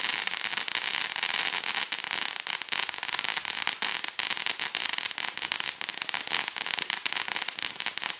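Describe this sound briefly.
Ground fountain firework hissing as it throws sparks, with dense, irregular crackling that keeps up steadily.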